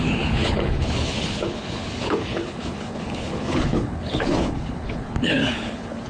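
Scattered metal knocks and scrapes as a Honda GX340 engine is shifted about on its mounting plate in a golf cart's engine bay, with one sharp clank near the end.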